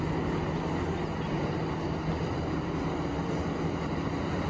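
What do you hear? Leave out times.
Caterpillar 6015B hydraulic mining excavator running steadily under load while it digs and loads a dump truck, a loud even machine noise with a steady low hum.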